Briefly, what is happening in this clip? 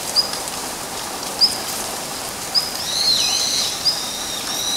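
Male long-tailed rosefinch giving its calls.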